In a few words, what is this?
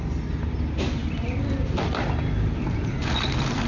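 plastic bag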